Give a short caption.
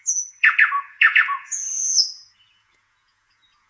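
Thrush nightingale singing: loud phrases of rapidly repeated notes and clicking trills.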